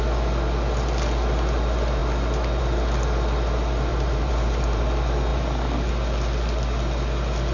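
Steady low hum, with faint light crinkles of a plastic sheet being peeled back off wet poured acrylic paint.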